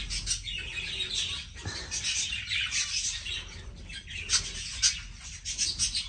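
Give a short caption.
A flock of budgerigars chattering and chirping continuously.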